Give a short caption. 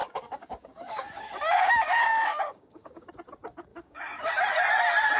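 Gamefowl roosters crowing, one call after another and often overlapping, with clucking between the crows.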